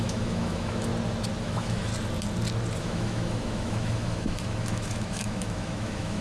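Flexible fillet knife cutting along a mutton snapper's back. The blade makes small, irregular clicks and crackles through the scales and skin, over a steady low hum.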